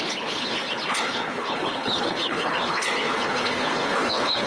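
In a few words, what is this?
crossing bell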